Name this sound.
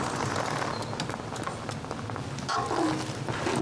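e-bike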